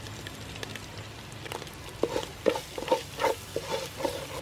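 Chili paste and curry powder frying in oil in an aluminium pot while a wooden spoon stirs it. From about two seconds in, a quick run of short animal calls, about four a second, is louder than the frying.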